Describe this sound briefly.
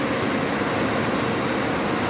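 Ten-colour rotogravure printing press running: a steady, loud mechanical whir and rush of noise, with a faint steady tone underneath.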